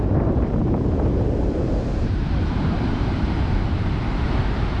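Sea wind buffeting the microphone as a steady, heavy low rumble, with ocean surf washing behind it.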